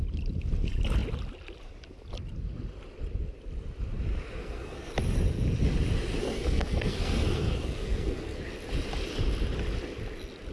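Strong wind buffeting the microphone in a gusting low rumble, with small waves lapping and a few sharp clicks.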